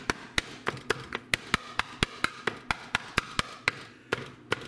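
A black plastic meat chopper striking a nonstick frying pan while breaking up ground beef: sharp taps about four or five a second, a little slower near the end.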